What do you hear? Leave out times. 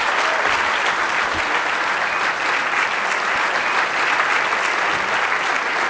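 Audience applauding: after a brief lull.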